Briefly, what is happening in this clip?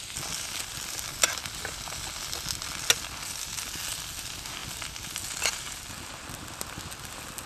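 Sliced carrots and courgette sizzling in hot coconut oil in a pan over a wood fire.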